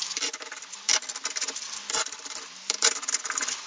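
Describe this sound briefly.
Ratchet wrench clicking as the cylinder head bolts of a Briggs & Stratton Quantum engine are tightened.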